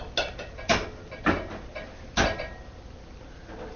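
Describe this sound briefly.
Irregular knocks and taps, about ten in all and unevenly spaced, from hands and arms bumping the table and each other during sign language.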